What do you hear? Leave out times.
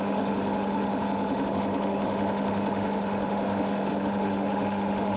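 Milling machine running steadily while milling a taper: a constant motor hum with a rapid, even ticking over it.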